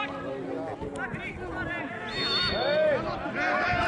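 Players and onlookers shouting and calling across an open football pitch. About two and a half seconds in there is a short, steady, high-pitched blast of a referee's whistle.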